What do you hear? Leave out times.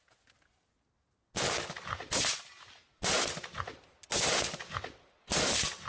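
Gunshots fired singly in two quick series in a shooting duel.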